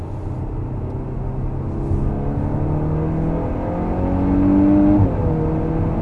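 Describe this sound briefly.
2024 VW Golf R's turbocharged 2.0-litre four-cylinder engine pulling under acceleration.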